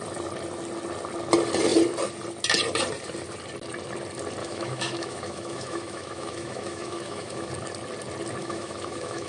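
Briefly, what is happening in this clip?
Beef curry being stirred in a metal pot.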